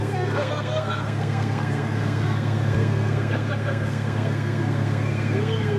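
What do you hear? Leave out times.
Roller coaster station at a fairground: a steady low machine hum under voices.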